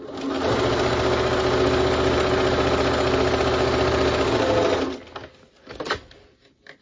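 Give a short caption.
Bernina electric sewing machine stitching a folded hem through three layers of cotton fabric.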